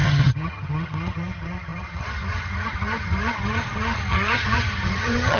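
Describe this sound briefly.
Snowmobile engine revving up and down in quick waves as the sled jumps through powder.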